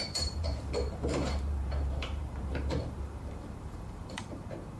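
Light metallic clicks and clinks of the brass gear and spindle of a Lewmar Ocean winch's gear package being fitted by hand onto the centre stem, scattered taps with a sharp one near the end.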